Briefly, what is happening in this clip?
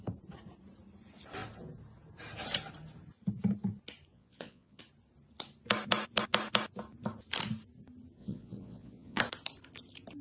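Kitchen prep sounds: a metal whisk and spoon tapping, clicking and scraping against glass bowls.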